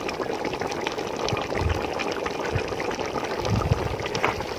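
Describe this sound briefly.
Chicken masala bubbling as it simmers in a large pot over a wood fire, a steady sizzle with scattered small pops as the liquid cooks down.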